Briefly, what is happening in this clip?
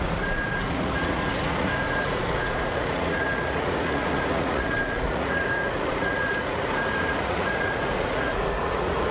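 Diesel engine of a heavy-haul semi truck running.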